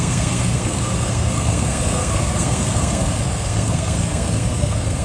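Twin Allison V-1710 V12 piston engines of a P-38 Lightning running at taxi power as the aircraft rolls past close by, a loud, steady low drone with propeller wash.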